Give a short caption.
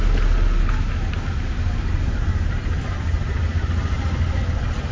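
Street traffic.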